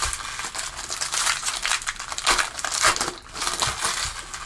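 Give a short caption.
Hands tearing open and crinkling the wrappers of Panini Select soccer card packs, with sharp clicks and rustles as the cards are handled.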